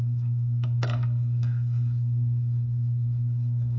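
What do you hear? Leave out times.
A steady low hum, with a few brief scratches and taps of a wax crayon being rubbed on paper on a desk.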